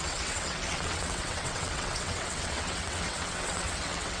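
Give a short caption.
Heavy rain falling steadily, a continuous even hiss of the downpour with a low rumble beneath it.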